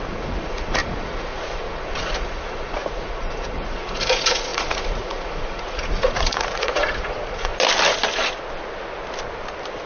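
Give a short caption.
Old wooden boards with nails in them being handled and dropped: wooden knocks and clatter.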